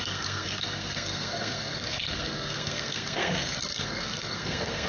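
Water poured from a mug onto fish, seafood and vegetables laid on banana leaves, trickling and dripping, with a few small splashes, the loudest about three and a half seconds in.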